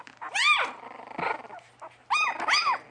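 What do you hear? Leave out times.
Young Bugg (Boston terrier–pug cross) puppies crying.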